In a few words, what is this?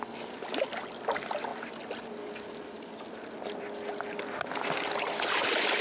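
fish splashing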